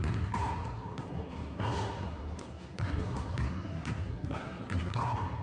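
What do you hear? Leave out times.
Basketballs bouncing on a sports-hall floor: irregular dribbles, thuds and rim or backboard knocks, each echoing in the large hall.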